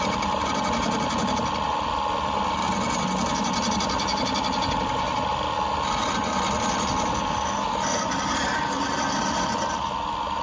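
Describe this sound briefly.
Wood lathe running steadily, its motor giving a steady hum, while a hand turning tool scrapes and cuts into the spinning wooden workpiece, hollowing the cup.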